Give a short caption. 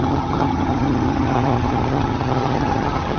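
Motorcycle engine running under way.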